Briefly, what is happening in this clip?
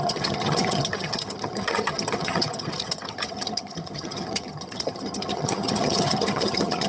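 Small boat's engine idling steadily, with scattered clicks and knocks of fishing tackle being handled on deck.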